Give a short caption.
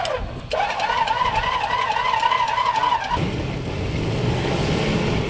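A vehicle winch whining under load: two short pulls with the pitch rising.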